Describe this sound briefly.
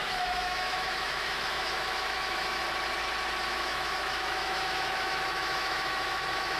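McCormick X4.50 tractor's diesel engine idling steadily, heard from inside the cab.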